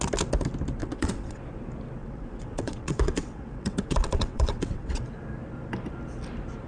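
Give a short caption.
Keystrokes on a computer keyboard, typed in short bursts with pauses between.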